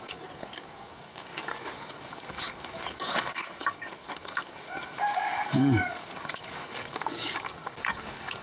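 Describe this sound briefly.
Eating sounds: chewing, lip smacks and scattered small clicks of fingers and spoons against steel bowls, with chickens clucking in the background.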